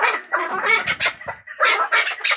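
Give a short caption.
Chukar partridge calling.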